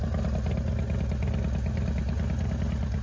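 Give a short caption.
Harley-Davidson 110 cubic inch Twin Cam V-twin idling steadily and loudly, with an even low pulsing beat.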